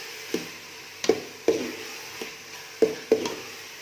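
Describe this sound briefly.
Steel spoon scraping and knocking against an aluminium pot while stirring thick pumpkin halwa being roasted in ghee, with a soft sizzle underneath. The scrapes come in quick, uneven strokes.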